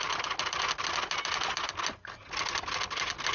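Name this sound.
typewriter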